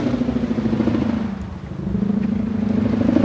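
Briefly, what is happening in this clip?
Bamboo hummer (sawangan) on a Madurese kite droning in the wind.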